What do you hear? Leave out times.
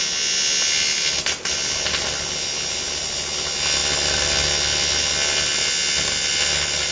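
TIG welder arc on aluminium.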